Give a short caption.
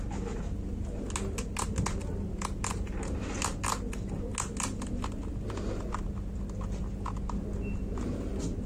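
Young rabbit crunching small dry treat pieces held in fingers: several bursts of quick, sharp crunches.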